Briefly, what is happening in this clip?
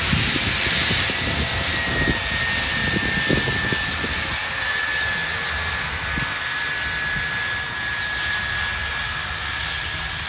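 Twin-engine turboprop plane's engines running on the runway.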